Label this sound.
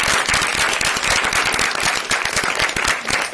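applause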